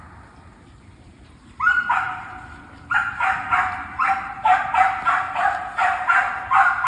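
Beagle baying: a run of short, repeated barks, about two a second, starting about one and a half seconds in.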